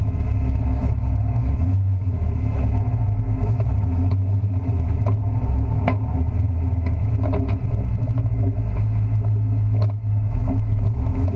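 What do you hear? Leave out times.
Race truck's engine running steadily at a low, even pitch, heard from inside the caged cab, with a few light rattles.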